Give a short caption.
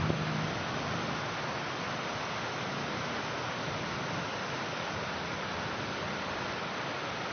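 A muddy, swollen river rushing over rocks, heard as a steady rushing noise.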